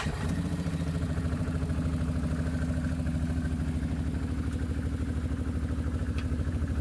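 2015 Can-Am Maverick 1000R Turbo's turbocharged V-twin engine starting from the push-button starter, catching within about half a second and then idling steadily with an even pulse.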